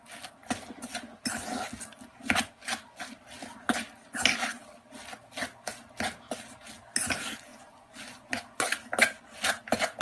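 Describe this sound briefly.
Metal spoon clinking and scraping against a stainless steel mixing bowl as salmon croquette mixture is stirred, in irregular clinks with a few longer scrapes.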